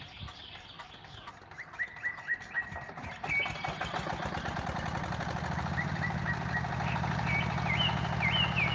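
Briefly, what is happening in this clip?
Birds chirping.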